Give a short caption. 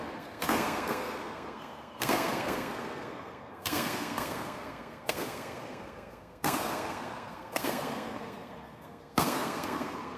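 Badminton rackets striking the shuttlecock in a fast doubles rally.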